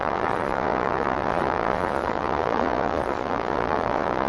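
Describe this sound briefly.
Audience applauding steadily, a dense mass of claps, over a faint electrical hum.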